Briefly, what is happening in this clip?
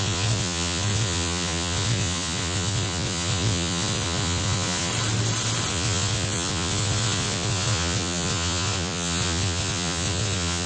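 Wire-feed (MIG) welding arc burning continuously on steel plate: a steady crackling hiss over a low hum, with no breaks.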